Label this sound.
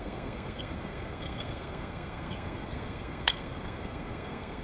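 baseball bat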